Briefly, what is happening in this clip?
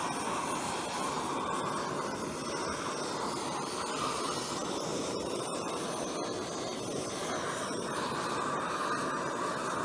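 Oxyhydrogen (water-electrolysis) torch flame hissing steadily as it heats a boiler tube coil for brazing. The flame is running cold, which the builder puts down to too little current and too little electrolyte in the torch.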